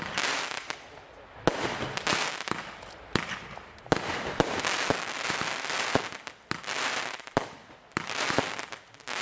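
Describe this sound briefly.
Lesli Tantor 25-shot firework cake firing shot after shot. Each shot is a sudden bang that trails off.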